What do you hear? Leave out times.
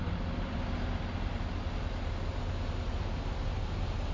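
Tow truck's engine running steadily with a low hum.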